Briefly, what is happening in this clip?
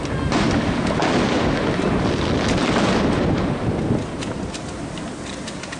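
Fireworks display.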